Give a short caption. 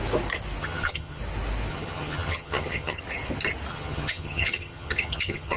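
A pipette stirring a freshly mixed acid etching solution in a ceramic mug, tapping and clinking against the inside of the mug in quick, irregular strokes.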